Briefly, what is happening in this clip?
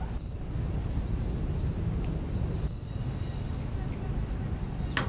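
Woodland ambience from a trail camera's microphone, sped up to double speed: a steady hiss under a regular high insect-like chirp.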